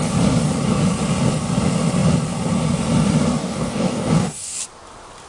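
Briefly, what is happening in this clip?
Axe body-spray aerosol can sprayed through a flame as a makeshift flamethrower.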